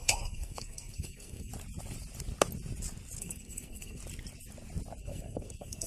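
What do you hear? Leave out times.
Fish curry bubbling at the boil in an aluminium pot, with a steel ladle stirring and knocking sharply against the pot a few times.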